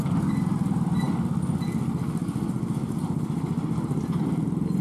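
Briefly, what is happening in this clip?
Tata 3718 multi-axle tanker truck's diesel engine running as it drives past slowly over a dirt track, with tyre noise on the dirt.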